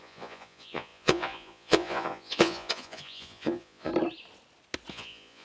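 Wood being chopped with a hand tool: a series of sharp, woody strikes, spaced roughly half a second to a second apart, over the first five seconds. Birds chirp faintly between the strikes and after them.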